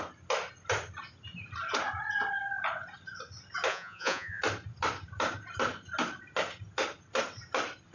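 Repeated sharp knocks of a cleaver blade chopping at a hand-held coconut, about two to three strikes a second. The strikes pause briefly after the first second, while a short pitched call, like a chicken's, is heard, then resume at a steady pace.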